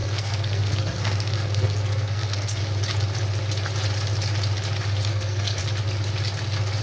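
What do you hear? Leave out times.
Breaded milk fingers deep-frying in a pan of hot oil: a steady sizzle with small crackles, over a loud, steady low hum.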